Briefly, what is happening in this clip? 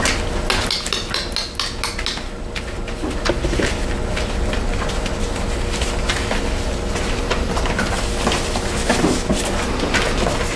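Pointer puppies at play: claws clicking and paws pattering on a paper-covered floor.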